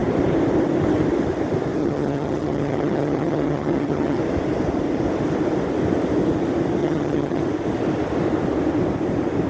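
Steady wind on the microphone over the rush of breaking surf, an even noise without breaks.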